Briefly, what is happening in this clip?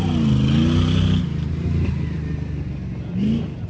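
Lifted square-body Chevy Suburban's engine revving hard as the truck drives off.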